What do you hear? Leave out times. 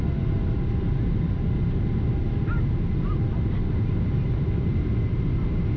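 Boeing 777-300ER jet engine noise.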